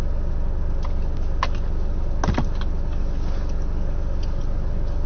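Steady low rumble of a large truck's diesel engine idling, heard inside the cab. A couple of light clicks come about one and a half and two and a half seconds in.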